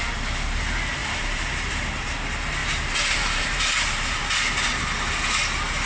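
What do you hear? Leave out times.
Downtown street traffic heard from a stopped tram's upper deck: a steady low rumble of idling buses and cars.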